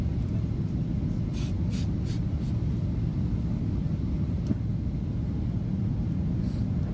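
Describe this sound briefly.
Jet airliner cabin noise on approach to land: a steady, loud, low rumble of engines and airflow through the fuselage, with a few faint clicks.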